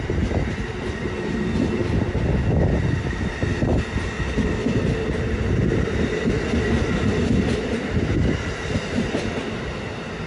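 Amtrak Northeast Regional's stainless-steel Amfleet coaches rolling past: a steady rumble of wheels with rapid clacks and thumps from the trucks over the rail, and a faint steady wheel whine. It grows a little quieter near the end as the last car goes by.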